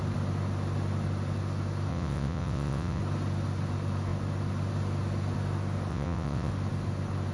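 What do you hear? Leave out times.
Single-engine propeller aircraft's engine and propeller droning steadily, heard from inside the cabin.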